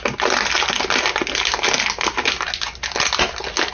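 Small clear plastic parts bag crinkling as it is handled, with an irregular crackle that grows louder near the end.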